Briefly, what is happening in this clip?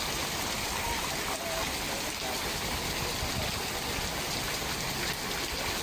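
Heavy monsoon rain pouring steadily onto waterlogged ground and puddles.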